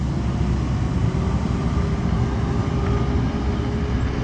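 Peterbilt split-body garbage truck's diesel engine running: a steady heavy rumble with a faint whine that slowly rises in pitch.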